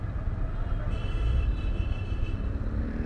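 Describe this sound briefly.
Motorcycle riding slowly in traffic with a steady low rumble, and vehicle horns honking several times.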